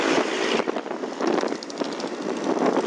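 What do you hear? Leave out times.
Two-stroke motorcycle riding through city traffic: a continuous raspy engine note mixed with wind and road noise.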